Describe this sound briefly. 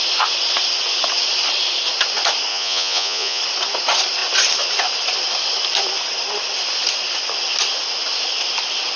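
Steady, faint, high-pitched chorus of insects, with scattered short clicks and knocks from bamboo strips and panels being handled and tied.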